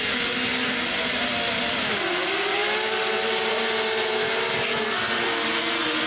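F600 autograss cars' 600cc motorcycle engines revving together on the start line, then accelerating hard off the grid about two seconds in, their pitch climbing as the pack pulls away.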